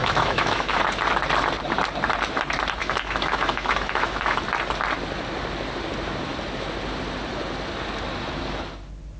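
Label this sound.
applause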